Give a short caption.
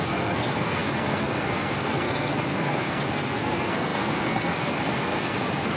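A river car ferry's engine running steadily while under way: a loud, even drone that stays the same level throughout.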